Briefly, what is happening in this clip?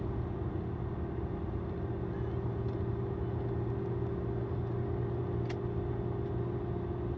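Iveco Tector 6 six-cylinder diesel engine of an Iveco Midirider bus running at a steady speed, an even hum that holds one pitch without revving up or down.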